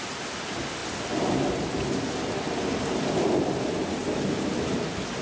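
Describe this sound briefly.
Thunderstorm.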